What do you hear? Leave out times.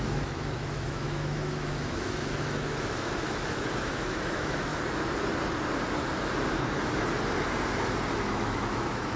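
Road traffic driving through a flooded street: motor vehicle engines running and tyres swishing and splashing through the floodwater in a steady rush of noise.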